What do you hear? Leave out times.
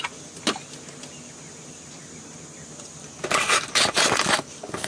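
Intermittent clicks, taps and metallic rattles from handling the metal chassis and parts of a Dell PowerEdge R710 rack server.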